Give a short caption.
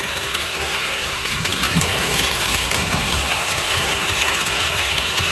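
Märklin H0 model of the Swiss Ae 6/6 electric locomotive running with its coaches on the layout track, a steady fine clicking rattle of model wheels on rails. It grows louder as the train passes close.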